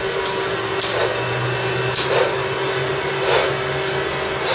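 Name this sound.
clicks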